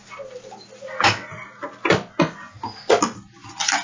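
Trading cards and packs being handled: a handful of short, sharp clicks and snaps over a faint steady hum.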